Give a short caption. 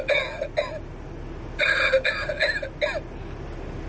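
Novelty lung-shaped ashtray playing recorded coughing, set off by a cigarette resting in its trough: three fits, each a quick run of several coughs, with short pauses between them.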